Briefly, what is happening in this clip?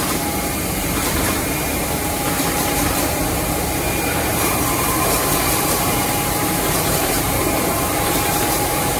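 CNC wood-cutting saw machine running steadily: a continuous mechanical hum and hiss with a faint steady whine.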